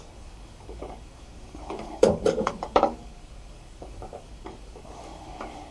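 Plastic air filter housing on a Tecumseh mower engine being pulled and worked by a gloved hand: scattered clicks and creaks, with a cluster of louder clicks and short creaks a little over one and a half seconds in.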